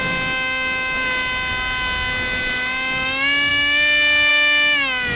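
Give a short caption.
Electric motor of a small foam radio-control F-22 whining steadily, heard from a camera on board.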